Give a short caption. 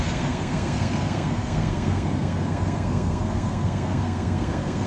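Steady low drone of the Great Lakes freighter Herbert C. Jackson's machinery carrying across the water as the ship passes, mixed with wind rumbling on the microphone.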